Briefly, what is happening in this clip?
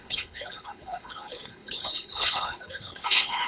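Scattered light clinks and clicks, as of metal utensils at a street food stall.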